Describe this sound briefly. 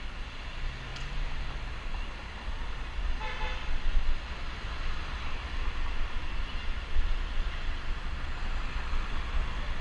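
Wind rushing over the microphone of a bike-mounted camera and road rumble while cycling through city traffic, growing louder as the bike picks up speed.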